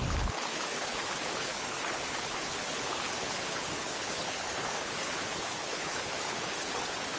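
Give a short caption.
Steady rain falling on wet pavement, an even hiss.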